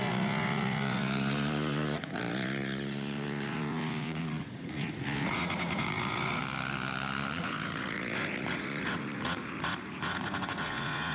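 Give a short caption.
Racing quad bike engines revving hard, the pitch climbing, dropping and climbing again over and over as the riders accelerate and shift through the gears.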